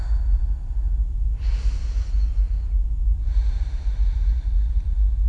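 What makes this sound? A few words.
breathing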